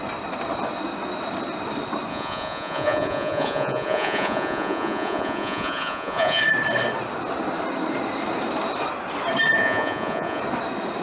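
Alstom Citadis tram passing close by at low speed, its wheels rolling with a steady rumble. The wheels squeal in short bursts three times, at about 3, 6 and 9 seconds in, with a few metallic clicks, typical of steel wheels on a curve.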